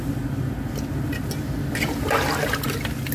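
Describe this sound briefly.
Metal utensils and the lid of an aluminium pressure cooker clinking and knocking against the pot, in scattered sharp clinks over a steady low hum.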